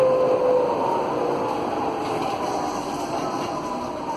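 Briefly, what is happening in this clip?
Whine of an AEG GT8N tram's original GTO traction inverter and its traction motors, heard from inside the car over the rolling noise on the rails. Several whining tones glide upward.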